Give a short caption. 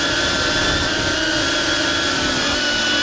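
GEPRC CineBot30 cinewhoop's ducted propellers and motors whining steadily in flight.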